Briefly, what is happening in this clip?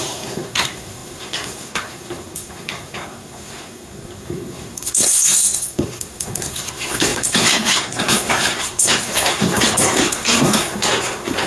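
Two dogs, an adult golden retriever and a puppy, playing and tussling, with short whines and growls in irregular bursts.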